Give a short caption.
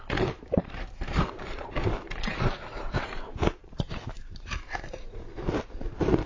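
Shaved ice being bitten and chewed close to a lapel microphone: a rapid, unbroken stream of crisp crunches and cracks.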